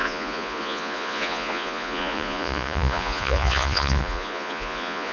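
River water running steadily, with a louder low rumble for about a second and a half near the middle.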